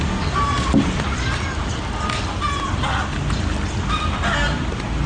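Domestic fowl calling repeatedly in short honking clucks over a low steady rumble, with one sharp knock about a second in.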